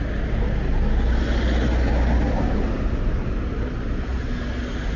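City street traffic noise with a steady low rumble, swelling about two seconds in as a vehicle goes by, then easing.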